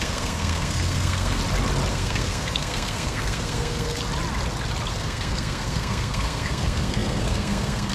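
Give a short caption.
Steady splash and patter of water falling from a small fountain jet into a shallow pond, with a low rumble underneath.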